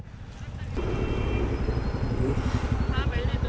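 Motorcycle engine running on the move, its low firing pulses growing loud from about half a second in.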